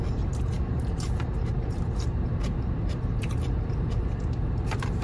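A person chewing food with the mouth closed: soft, irregular crunches and wet mouth clicks every half second or so, over a steady low hum.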